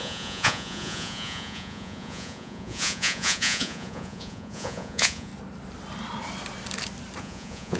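Scattered handling clicks and rustles, with a quick cluster of them between about two and a half and three and a half seconds in, over a faint steady low hum.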